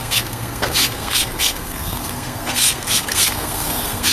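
Hand trigger spray bottle spritzing a pork butt on the smoker grate: a string of short hissing squirts, several a second, with a pause of about a second in the middle before a few more.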